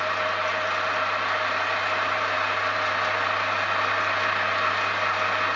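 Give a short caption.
A few light knocks as tooling is handled.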